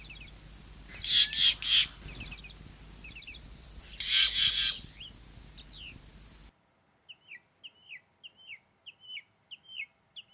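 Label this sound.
jay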